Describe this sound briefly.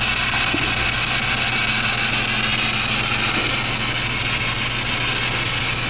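Steady hiss of a camcorder microphone's self-noise in a quiet room.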